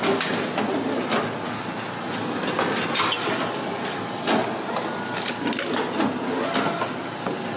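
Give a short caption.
Hobart AWS-1LR automatic meat wrapping machine running as it wraps trays of meat.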